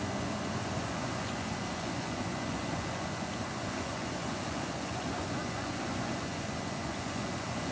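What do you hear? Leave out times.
Steady rushing of water spraying from a broken fire hydrant, with a thin steady high whine underneath.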